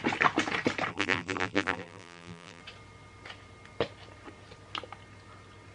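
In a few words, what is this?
liquid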